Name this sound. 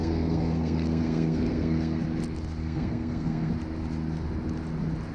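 vehicle engine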